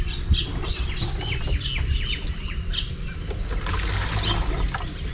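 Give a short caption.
Many birds chirping and calling over a steady low rumble.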